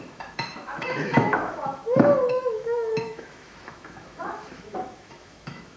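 Clinks and knocks of a plate and cutlery on a wooden table, with a short, drawn-out high-pitched vocal sound about halfway through. A few softer clicks follow.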